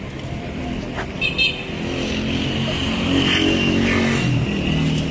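A motor vehicle driving past on the road, its engine getting louder in the middle and then easing off, over steady traffic noise.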